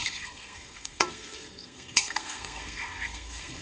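Chicken pieces frying in oil in an iron karahi, with a steady sizzle, while a metal spatula stirs them and knocks sharply against the pan a few times, about a second apart.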